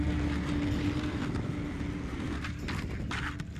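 Skateboard wheels rolling over asphalt, with a few sharp clacks of the board about three seconds in.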